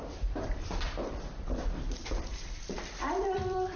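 Footsteps on a hard tiled floor, about three a second. Near the end a drawn-out whining tone comes in.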